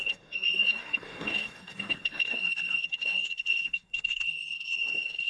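Metal detector's high target tone sounding over a buried find: short broken beeps at first, then held for a couple of seconds, cut off briefly near the middle, and held again. Faint scraping and clicks of digging in soil lie underneath.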